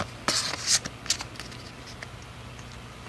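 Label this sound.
trading cards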